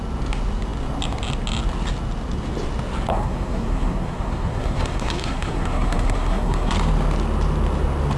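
Paper crackling and rustling as a Robert Sabuda pop-up book is handled and its folded card pieces open out, with short crackly rustles and a couple of sharp snaps, one about a third of the way in and another near three quarters.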